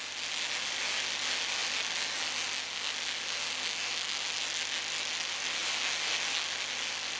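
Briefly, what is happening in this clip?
Spark-gap Tesla coil running with a steady, hissing crackle from its static copper-pipe spark gap and the streamers off the toroid, over a steady low hum from the 8 kV neon sign transformer supply.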